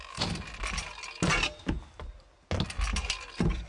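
Stunt scooter rolling on skatepark concrete, its wheels and deck giving several sharp clacks and knocks as it hits the ground and a box ledge, with a short lull about two and a half seconds in before a loud knock.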